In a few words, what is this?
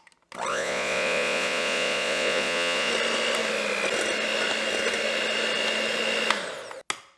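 hand mixer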